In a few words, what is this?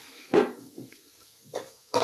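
aerosol spray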